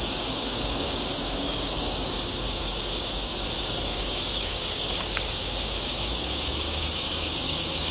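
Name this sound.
insects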